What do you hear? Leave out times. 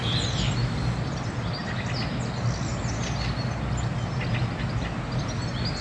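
Outdoor town ambience: small birds chirping and twittering over a steady low background rumble.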